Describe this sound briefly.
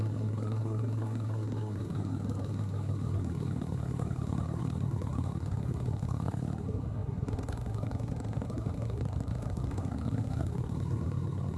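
Harley-Davidson touring motorcycle's V-twin engine running steadily at low revs during slow-speed riding, its pitch shifting a little now and then as the throttle is worked.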